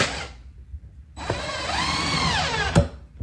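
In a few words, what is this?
power tools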